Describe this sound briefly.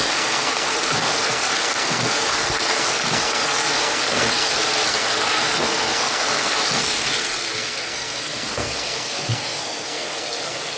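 Pieces of meat frying in oil in a pot, with a steady sizzle.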